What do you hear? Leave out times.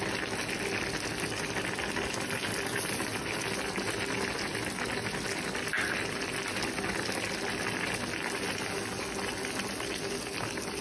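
Chicken broth with fusilli pasta bubbling at a steady boil in a pot, under a low steady hum. A few sharp clicks stand out.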